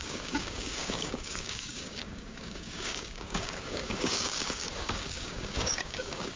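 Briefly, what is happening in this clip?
Footsteps on dry, stony ground, with scattered scrapes and rustles.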